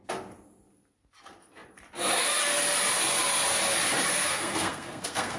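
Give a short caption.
Scheitfix 25 firewood circular saw cutting through a log.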